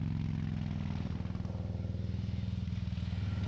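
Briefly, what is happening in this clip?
Harley-Davidson Heritage Classic 114's V-twin engine running as the motorcycle rides by. The engine note rises, falls away slowly, rises again.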